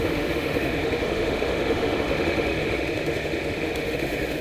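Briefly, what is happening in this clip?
Ski-Doo snowmobile engine idling steadily while the sled stands still.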